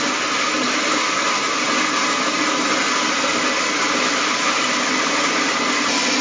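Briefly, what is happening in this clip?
Small electric grain mill running steadily, grinding grain into meal. Its sound shifts in texture a few times.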